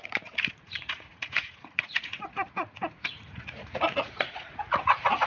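Several domestic hens clucking around a feed bowl of grain, a steady run of short calls that grows busier and louder over the last few seconds.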